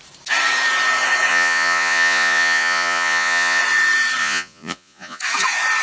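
Handheld heat gun switched on about half a second in, blowing steadily with a high whine over the airflow noise as it dries fresh paint. It cuts out briefly around four and a half seconds in, then runs again.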